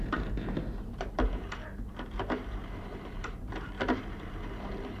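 Rotary telephone being dialled: a run of irregular short clicks from the dial, over a steady low mains hum.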